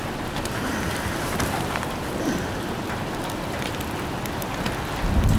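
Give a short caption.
Steady rain falling.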